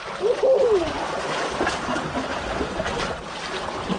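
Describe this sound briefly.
Harbour water lapping and wind buffeting the microphone.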